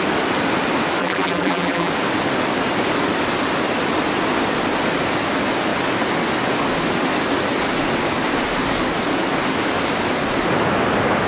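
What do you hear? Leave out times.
Steady rushing of water from a partly frozen waterfall, an even hiss without any rhythm.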